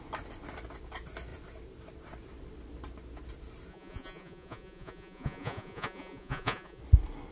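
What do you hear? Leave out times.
Wooden model-kit parts being handled and fitted together by hand: scattered light clicks, taps and rubbing, with a handful of sharper knocks of wood on wood or on the work surface.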